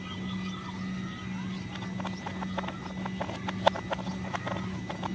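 Hard plastic toy parts clicking and knocking as plastic wheels are handled and fitted onto a toy train body: a string of short clicks with one louder knock about three and a half seconds in, over a steady low hum.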